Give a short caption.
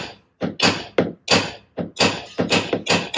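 A hammer repeatedly striking a long tap-down tool, the 'slapper tapper', held against the steel quarter panel of a classic Ford Thunderbird, knocking down the high crown of a wave in paintless dent repair.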